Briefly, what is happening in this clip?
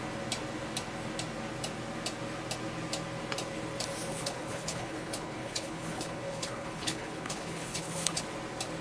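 Black Forest chalet-style cuckoo clock ticking steadily, its pendulum escapement giving an even run of sharp ticks.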